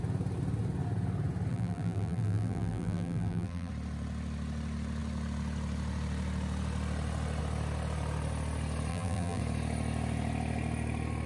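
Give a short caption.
Tractor engine running steadily.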